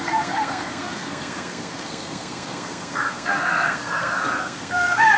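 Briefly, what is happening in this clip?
A rooster crowing.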